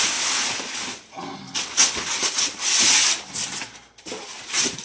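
Styrofoam packing pieces being pulled out and rubbing against each other and the box, in several bursts of scraping and squeaking.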